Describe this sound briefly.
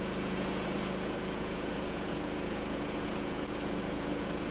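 Woodland Mills HM130MAX bandsaw mill running steadily, its small engine driving the band blade through a ponderosa pine cant as boards are sawn off.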